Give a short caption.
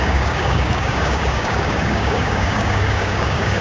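Steady rush of a river's flowing water, even throughout, with a low rumble underneath.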